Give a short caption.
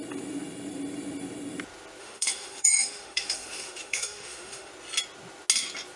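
A gas forge burner roars steadily with a low hum.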